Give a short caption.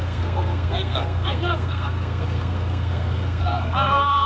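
A steady low machine hum runs throughout.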